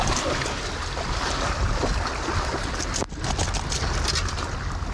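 Wind buffeting the microphone over the wash of waves against shoreline rocks, a steady rumbling noise with scattered light clicks.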